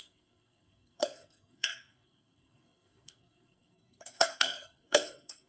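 Stainless steel scoop clinking and scraping against a glass batter bowl while scooping taco meat filling. There are a few separate sharp clicks, then a quick run of louder clinks near the end.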